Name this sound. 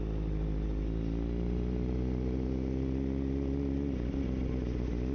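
motorcycle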